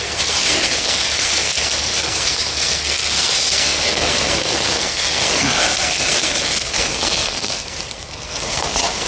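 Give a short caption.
Black plastic garbage bag crinkling and rustling as handfuls of pulled vines are pushed into it, with leaves and stems rustling against the plastic in irregular bursts.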